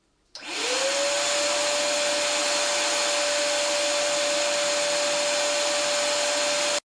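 Shop vacuum motor starting about half a second in, its whine climbing quickly to a steady high pitch over loud rushing air, blowing grass clippings out from under a riding mower deck through the hose. It cuts off abruptly near the end.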